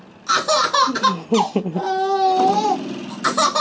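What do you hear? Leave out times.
A baby laughing in repeated bursts of giggles and belly laughs, with short pauses between.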